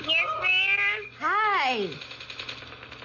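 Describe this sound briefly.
Phone shooter game sounds: short, rapid bursts of gunfire.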